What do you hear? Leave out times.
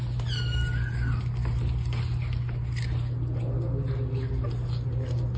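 Domestic cats feeding together from a bowl of meat.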